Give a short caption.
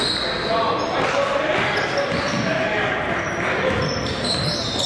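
Live basketball game sound in a large gymnasium: a basketball bouncing on the wooden court among players' indistinct shouts and calls, all echoing in the hall.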